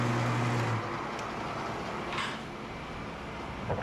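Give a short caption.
Electric wire-stripping machine humming.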